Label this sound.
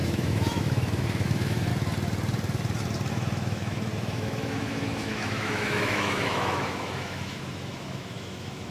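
engine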